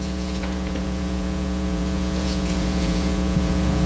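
Steady electrical mains hum with its evenly spaced overtones, picked up through the sound system, with one faint click shortly before the end.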